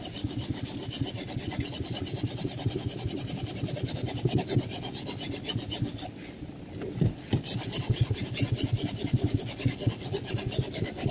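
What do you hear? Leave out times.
Sharpening stone on the guide rod of a Hapstone R2 knife sharpener rasping along a chef knife's edge in continuous strokes.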